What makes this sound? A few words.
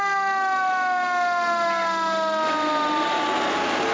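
siren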